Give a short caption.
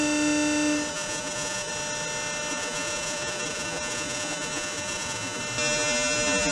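A steady hum made of several even tones follows the fading tail of a carabiner snapping on a break-test bed.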